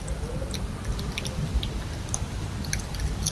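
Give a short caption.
Red fox chewing food from a bowl: irregular clicks and snaps of its jaws and teeth, coming in clusters with short pauses between them.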